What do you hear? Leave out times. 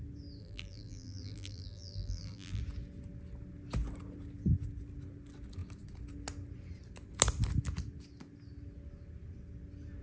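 Close-up handling sounds of a small metal coil being worked with a scalpel and scissors: light scraping and rustling of thin wire, with a few sharp clicks.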